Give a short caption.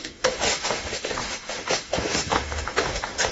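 Bare feet walking across a wooden floor, the floor giving faint creaks and clicks under the steps.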